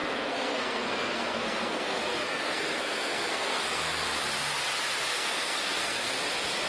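Canadair CL-215/415 water bomber flying low overhead, its twin propeller engines running loud and steady, with the pitch of the drone falling as it passes.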